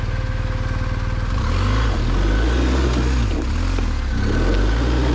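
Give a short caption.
BMW R1250 GSA's boxer-twin engine pulling away from a stop and climbing a rocky trail, its revs rising and falling with the throttle. Short knocks over the stones are heard now and then.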